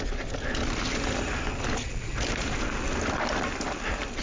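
YT Jeffsy 29 full-suspension mountain bike rolling fast down a dirt forest singletrack: continuous tyre and trail noise with scattered knocks and rattles over bumps, the loudest a little after two seconds and about three and a half seconds in.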